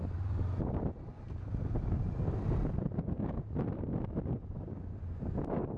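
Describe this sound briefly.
Wind buffeting the microphone of a helmet-mounted action camera on a moving Honda CBF 500 motorcycle, in uneven gusts, with the parallel-twin engine running low underneath.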